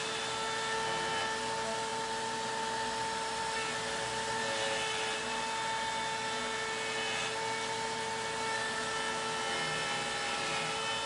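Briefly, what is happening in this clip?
Compact trim router at full speed (setting 9) with an end mill, milling the pocket of an 80% lower receiver in light passes. A steady high whine runs throughout, with scratchy cutting noise that swells and fades as the bit is guided along the pocket.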